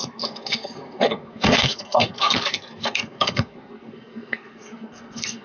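Plastic vapor-barrier sheet on a car door being peeled away from its adhesive, crinkling and crackling in a quick run of snaps, loudest about one and a half seconds in, with a few fainter clicks near the end.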